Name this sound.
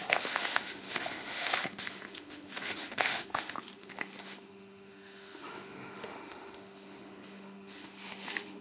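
mixing bowl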